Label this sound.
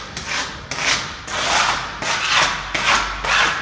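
trowel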